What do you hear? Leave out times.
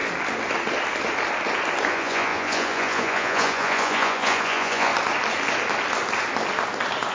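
Audience applauding with a dense patter of many hands clapping.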